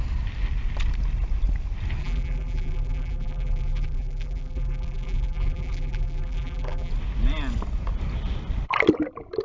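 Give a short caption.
Wind rushing over an action camera's microphone, with water slapping and sloshing against a plastic kayak hull.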